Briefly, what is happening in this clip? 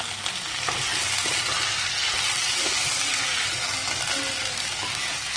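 Whole shallots, garlic cloves and ginger sizzling in hot oil in a clay pot.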